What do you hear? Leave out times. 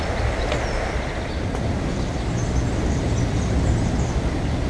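Steady riverside ambience.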